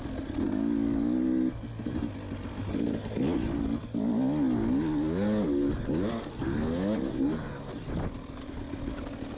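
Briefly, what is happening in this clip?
KTM dirt bike engine revving up and dropping back again and again as it is ridden hard around a motocross track, heard close up from a camera on the rider.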